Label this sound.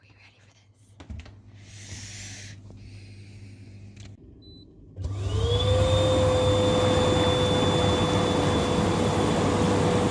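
hot tub blower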